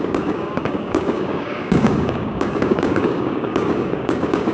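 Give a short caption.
Fireworks display: aerial shells bursting overhead.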